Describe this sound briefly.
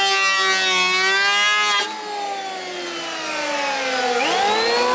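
Electric hand planer's motor whining at speed.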